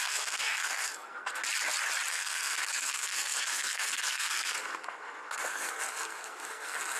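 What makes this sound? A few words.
garden hose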